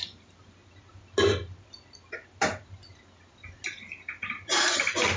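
A metal spoon knocking and scraping against a steel kadhai of simmering curry: a few separate knocks, the loudest about one and a half seconds in, and a longer scrape near the end.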